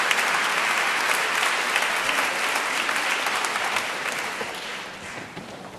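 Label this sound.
audience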